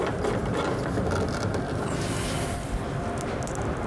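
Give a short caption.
Hand screwdriver work on a scooter's plastic body panels.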